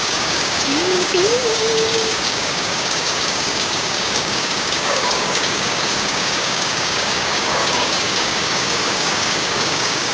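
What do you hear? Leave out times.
Heavy rain falling steadily on a concrete street and running off a roof edge, an even hiss.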